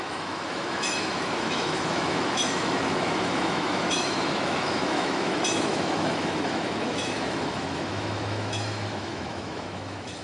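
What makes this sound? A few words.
train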